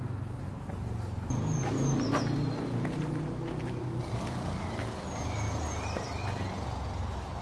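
Outdoor ambience of a steady low rumble of distant traffic, which swells about one and a half seconds in. Over it a small bird chirps in two short bursts, and there are faint footsteps on a gravel path.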